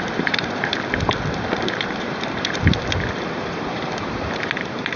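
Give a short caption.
Underwater ambience picked up by a camera held below the surface: a steady hiss with faint clicks and crackles scattered irregularly throughout.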